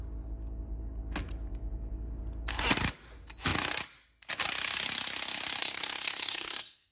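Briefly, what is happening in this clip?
Cordless impact wrench hammering the clutch retaining nut tight on a 125 cc ATV engine.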